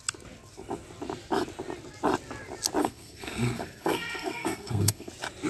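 Newborn puppies whimpering and squeaking in many short cries while nursing at a mother dog's teats.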